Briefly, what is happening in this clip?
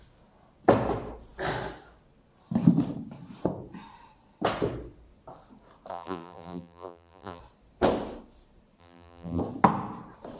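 Books and stacks of paperbacks being taken off a wooden bookstand and set down on the floor.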